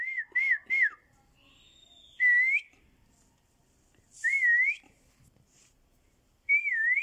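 Clear whistled notes that waver in pitch: three short quick whistles about half a second in, then three longer whistled phrases about two seconds apart, each rising at its end.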